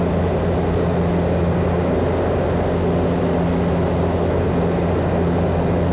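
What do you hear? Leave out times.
Turboprop engine and propeller of a de Havilland Canada DHC-2 Turbo Beaver droning steadily in flight.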